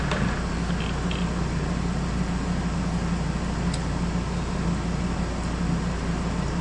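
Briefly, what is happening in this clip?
Window air conditioner running with a steady hum and fan noise, with a few faint clicks from eating at the table.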